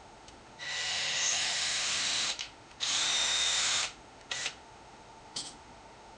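Cordless drill spinning a thread tap to chase solder out of the threads of tinned heatsink mounting nuts, running in two bursts of about a second and a half and then a second, with a steady high whine. A couple of small clicks follow near the end.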